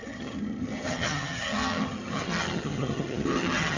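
85cc two-stroke dirt bike engine revving up and down several times as the throttle is worked while the bike pulls away, the rear wheel spinning in the dirt.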